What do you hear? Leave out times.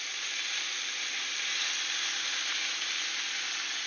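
Skinless chicken thighs and drumsticks sizzling steadily as they brown in a hot deep skillet.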